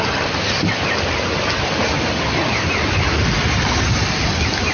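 Yogurt fish curry bubbling steadily in a kadai, a continuous hiss like rain, with a few soft clicks.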